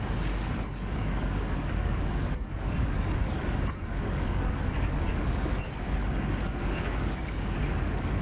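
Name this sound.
bird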